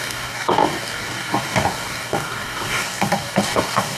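A utensil stirring ground beef and vegetables in a pot on full heat: about ten irregular clacks and scrapes against the pot over a faint, steady sizzle.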